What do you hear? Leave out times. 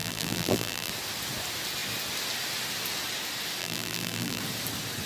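Steady hiss of heavy rain in a storm.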